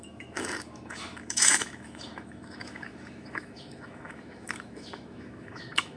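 Close-up eating sounds: biting and chewing pempek keriting, a curly fish cake dipped in cuko sauce, with wet mouth clicks and smacks. Two louder bites about a second and one and a half seconds in, and a couple of sharp clicks near the end.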